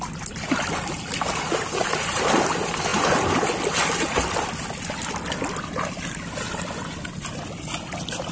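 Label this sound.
water splashing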